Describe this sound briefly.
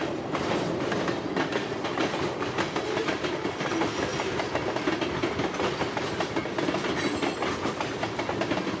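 Freight train cars rolling past at steady speed, wheels clicking over the rail joints in a continuous clatter.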